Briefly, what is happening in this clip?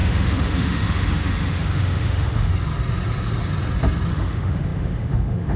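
Belanger tunnel car wash equipment spraying water onto a car, heard from inside the cabin.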